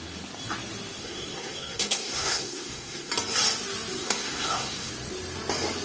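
Chopped onions sizzling steadily in hot oil in an iron kadai, with a metal spatula scraping and stirring them in several strokes from about one and a half seconds in.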